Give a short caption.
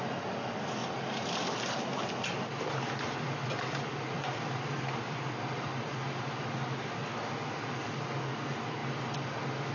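Steady low hum of kitchen equipment such as an extractor fan, with a few light clicks and knocks from handling utensils on a steel counter.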